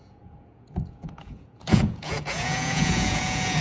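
After a few light clicks, a power drill starts about halfway in and runs on with a whine that wavers in pitch. Its large twist bit is reaming out a tight hole in the underside of the bumper, widening it to take a rubber well nut.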